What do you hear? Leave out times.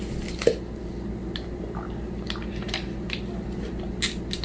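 Plastic fruit squeeze pouch crinkling and clicking in the hands as it is squeezed and sucked from, in faint, irregular little crackles.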